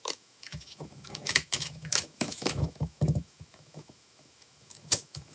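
Light scattered clicks and paper rustles of small crafting work: backing being flicked off foam adhesive dimensionals with a pick tool and die-cut paper pieces pressed onto a card, then a single sharper click about five seconds in.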